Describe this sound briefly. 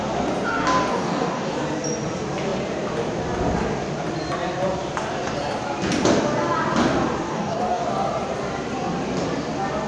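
A table tennis ball being hit in rallies: sharp, scattered clicks of the ball on paddles and table over steady background chatter of voices in a large, echoing hall.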